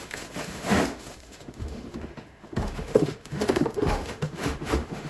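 Cardboard box and plastic wrap rustling and crinkling as a plastic-wrapped camping stove is slid out of its box, with a sharper knock about half a second in and irregular rustles and scrapes after.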